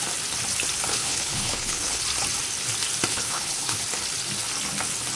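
Halved button mushrooms sizzling in hot oil in a non-stick frying pan: a steady hiss with scattered crackles, and a plastic spatula stirring them.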